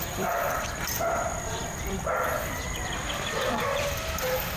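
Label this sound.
dog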